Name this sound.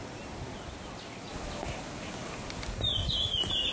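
bird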